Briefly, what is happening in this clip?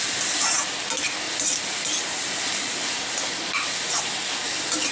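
Steel ladle scraping and knocking against a kadai as raw banana cubes and shallots are stirred and sautéed, over a steady sizzle of frying oil. Frequent short clanks.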